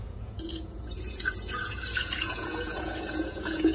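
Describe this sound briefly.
Liquid poured from a plastic bottle into a chainsaw's tank through its filler neck.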